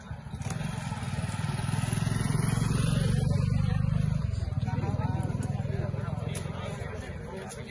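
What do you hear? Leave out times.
A motor vehicle engine passing by.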